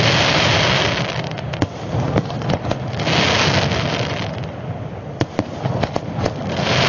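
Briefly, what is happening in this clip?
Aerial firework shells bursting in a continuous display, with sharp bangs coming close together.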